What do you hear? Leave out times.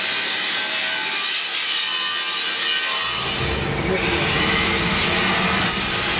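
Metal lathe turning a steel shaft, the tool cutting with a steady rasping, scraping sound over the hum of the running machine. The sound shifts a few times, losing and regaining its low rumble.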